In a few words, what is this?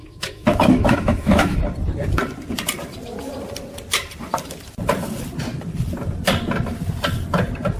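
wrench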